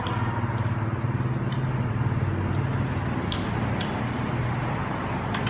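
A person chewing crunchy green June plums (ambarella), with short crisp mouth clicks every second or so, over a steady low hum.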